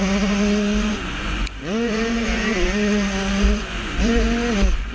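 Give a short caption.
Motocross dirt bike engine at race pace, heard from a camera on the bike.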